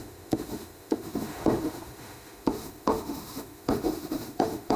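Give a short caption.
Marker writing on a whiteboard: a run of short, uneven strokes and taps as letters are written.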